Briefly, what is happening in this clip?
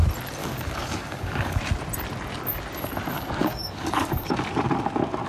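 Loose gravel and rocks crunching and clattering in irregular steps under a heavy adventure motorcycle's tyres and boots as it creeps down a steep, loose dirt slope.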